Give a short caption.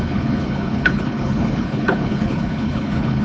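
Steady low hum under egg cooking in a rectangular tamagoyaki pan.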